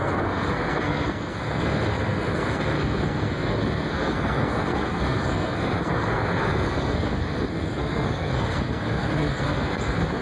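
Steady rushing noise of wind and choppy water, with no distinct engine note.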